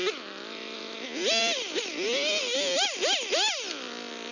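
Husqvarna 445 two-stroke chainsaw idling, then revved in about five quick throttle blips, each rising and falling in pitch, before settling back to idle near the end.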